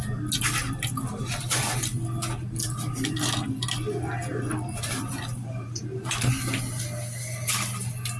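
Diner background noise: a steady low hum with scattered small clicks and clatter, and one sharp thump about six and a half seconds in.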